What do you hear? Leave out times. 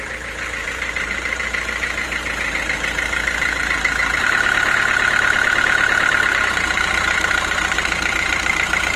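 Homemade band sawmill running.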